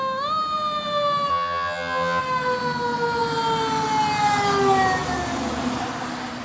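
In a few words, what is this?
siren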